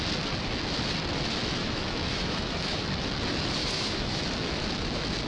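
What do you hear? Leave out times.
Steady wind rush buffeting the microphone of a camera mounted under the wing of a model Cessna Corvalis in flight, with no distinct motor tone.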